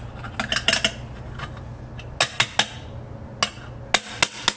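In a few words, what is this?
espresso prep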